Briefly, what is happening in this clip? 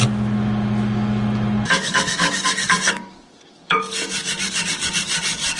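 Stick-welding arc with 7014 electrodes crackling and sizzling.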